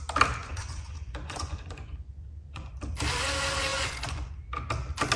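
Milwaukee Fuel cordless driver spinning the terminal screws of a switch down in short runs: a brief burst near the start, a run of about a second and a half in the middle, and another short burst near the end.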